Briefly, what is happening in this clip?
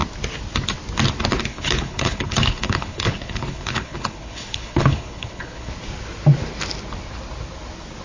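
A small Phillips screwdriver turning out the screws that hold a laptop screen to its hinge brackets.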